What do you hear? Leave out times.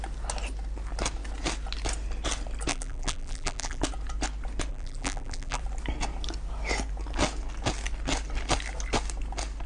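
Close-miked crunching and chewing of a frozen block of small purple jelly beads, with a metal spoon scraping and digging into it.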